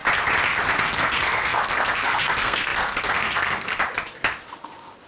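Audience applauding, many people clapping together; the applause dies away about four seconds in, leaving a few scattered claps.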